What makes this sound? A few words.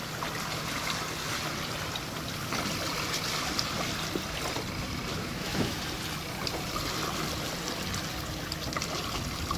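motorboat engine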